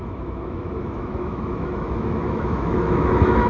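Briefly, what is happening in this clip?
ICE 2 high-speed train arriving at the platform.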